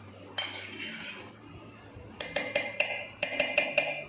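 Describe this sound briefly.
Metal spoon scraping curd off the inside of a stainless steel bowl.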